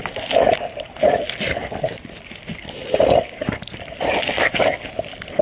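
A Boxer dog biting and mouthing a lemon, heard as several short, irregular bursts of sound.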